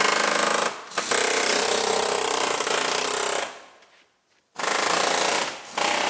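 Pneumatic air chisel hammering rapidly against a sheet-metal door skin, running in several bursts with short breaks between them.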